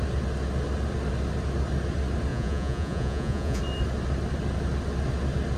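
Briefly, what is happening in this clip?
Cabin noise aboard a moving 2007 New Flyer D35LFR diesel transit bus: its Cummins ISL engine and road noise make a steady loud rumble.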